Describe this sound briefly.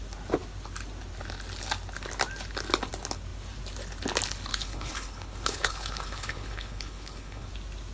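Homemade PVA-glue slime being stretched, folded and squeezed in the hands, giving short, irregular sticky clicks and crackles.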